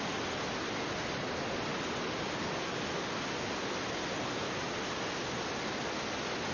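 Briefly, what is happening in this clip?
Monongahela River water pouring over a lock and dam: a loud, steady, unbroken rush.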